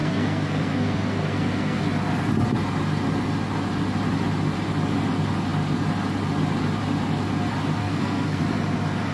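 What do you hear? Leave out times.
Front-loading washing machine running with water still in the drum: a steady motor and pump hum, with a few knocks as the drum turns.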